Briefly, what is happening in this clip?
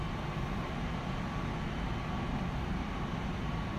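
Running sound inside a Meitetsu 3100 series electric train car with Toshiba IGBT inverter drive: a steady rumble of wheels on rail with a steady tone above it, the train running at an even speed.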